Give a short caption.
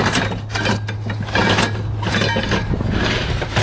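Scrap metal being handled: a metal pipe and a curved sheet knocked and scraped against other scrap, with irregular clanks and rattles over a steady low hum.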